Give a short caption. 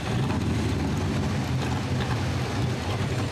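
Modified pulling pickup's engine at full throttle, hauling a weight-transfer sled.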